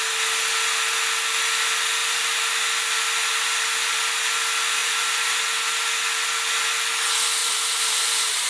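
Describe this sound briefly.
Electric drill running with a steady motor whine as its bit bores into a smartphone's glass screen and metal body.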